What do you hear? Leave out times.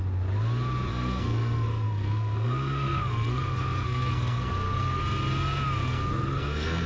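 Taiga Varyag 550 snowmobile's two-stroke twin running under way, with a high whine above the engine note.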